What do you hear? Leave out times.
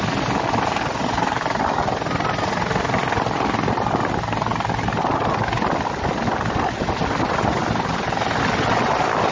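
Helicopter rotor and engine running loud and steady as the helicopter lifts off, hovers low and climbs away.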